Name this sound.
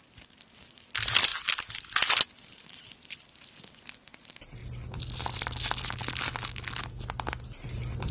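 peel-off mask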